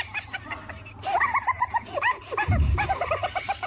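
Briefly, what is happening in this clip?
Rapid, high-pitched laughter: a quick run of short rising 'ha' sounds.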